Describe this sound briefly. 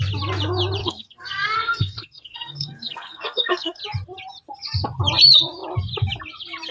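Free-range chickens clucking, with chicks peeping in many short high calls.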